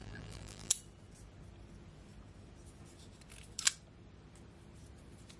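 Folding pocket knife handled in the hand: two sharp metallic clicks of the blade snapping open and locking, about three seconds apart.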